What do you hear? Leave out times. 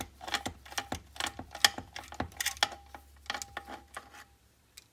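Light metallic clicking and rattling from hands working the focus motor and its wiring loose inside a Kodak carousel slide projector's metal chassis.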